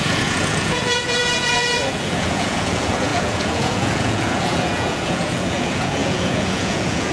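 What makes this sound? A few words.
street traffic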